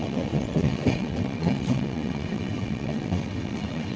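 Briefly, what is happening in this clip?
Passenger train running on the rails, heard from inside a coach.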